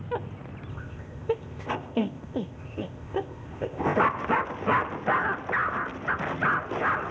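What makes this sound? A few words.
chimpanzee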